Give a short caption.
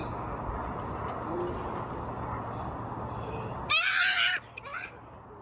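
Children's high-pitched squeals and calls over steady outdoor background noise.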